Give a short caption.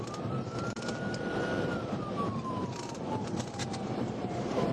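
Police cruiser siren on a slow wail, climbing quickly, holding.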